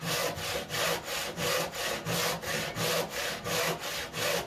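Hand saw whose teeth cut on both the push and the pull, sawing across wooden table legs clamped together in quick, even rasping strokes, about three a second.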